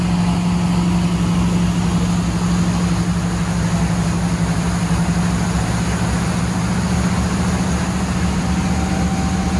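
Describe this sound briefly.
Sea Ray 360 Sundancer cruiser running under way: a steady engine drone over the rush of its wake and wind.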